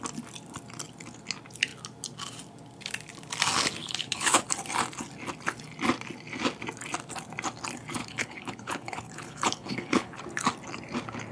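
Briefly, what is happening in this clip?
Crunching and chewing of crispy deep-fried king prawns, close to the microphone: dense crackling of the batter as it is bitten and chewed.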